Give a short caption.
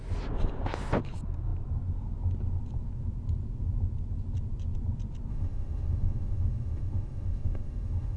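Road and engine noise of a moving car heard from inside, a steady low rumble.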